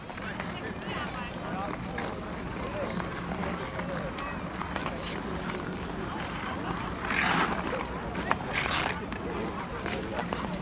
Aachener Weiher Köln
11.01.2009 15:00 Aachener Weiher: Eis, Schlittschuhläufer / little pond, ice, skater
11 January 2009